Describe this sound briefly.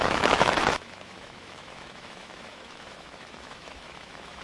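Hail and rain falling hard outside an open tent, a loud, dense clatter.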